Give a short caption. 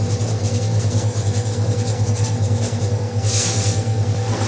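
A steady low machine hum with a few overtones, with brief soft rustles as salt is shaken into a hand and buckwheat-and-cheese filling is worked by hand in a plastic bowl.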